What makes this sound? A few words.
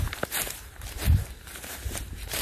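footsteps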